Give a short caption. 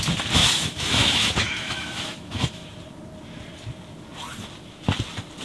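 Camping gear being handled inside a canvas tent.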